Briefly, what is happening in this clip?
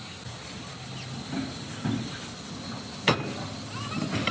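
Heavy steel plate rings being handled on a truck bed.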